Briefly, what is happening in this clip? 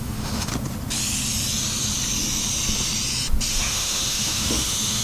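Aerosol can of 3M spray adhesive hissing steadily as it sprays adhesive to bond expansion foam.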